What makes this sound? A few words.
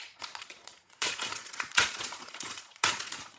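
packaging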